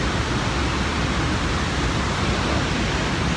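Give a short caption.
Steady rushing of a river through a rocky gorge.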